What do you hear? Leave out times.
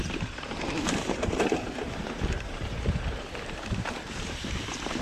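Mountain bike riding down a trail: wind buffeting the microphone over the rumble of tyres on dirt and rocks, with scattered sharp knocks and rattles from the bike.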